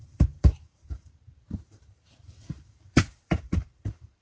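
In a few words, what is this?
wooden door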